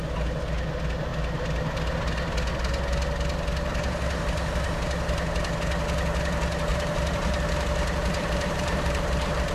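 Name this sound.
diesel locomotive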